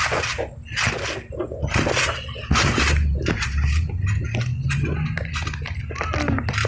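A trampoline bouncing under a jumper: irregular thumps of the mat and springs, about one a second, over a low rumble.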